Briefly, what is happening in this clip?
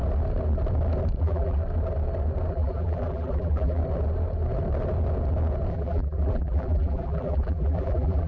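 Steady rumble and road noise from a camera on a moving bicycle, riding in traffic. Heavy low rumble throughout, with no distinct events.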